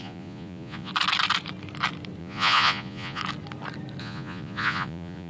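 Small hard candy balls poured out of a plastic container into a hand, rattling in two loud bursts about a second and a half and two and a half seconds in, then a shorter one near the end.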